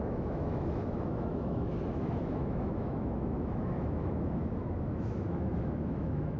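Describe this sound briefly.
Electric commuter train pulling in alongside the platform: a loud, steady rumble of wheels and running gear.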